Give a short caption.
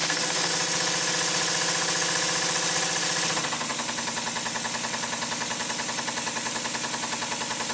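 Horizontal model steam engine running fast on compressed air: a rapid, even exhaust beat under a loud hiss of air. Its steam chest and moving parts are freshly oiled.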